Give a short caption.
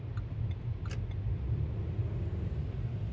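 Inside a car driving on a wet highway in rain: steady tyre hiss on the wet road over a low engine and road hum.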